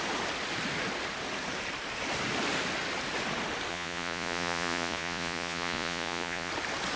waves of Nida, lagoon soft waves
waves of Nida water sounds